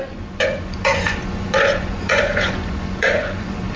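A metal spoon stirring cooked elbow macaroni in a glass bowl, scraping and clinking against the glass about five times, mixing butter through the hot noodles.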